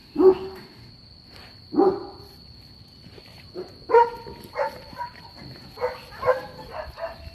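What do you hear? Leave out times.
A dog barking in short, sharp calls, some alone and some in quick runs of three or four, over a steady high-pitched tone.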